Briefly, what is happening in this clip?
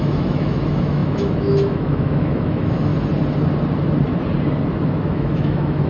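Steady low hum and rumble inside a subway car standing in the tunnel, from the car's running equipment.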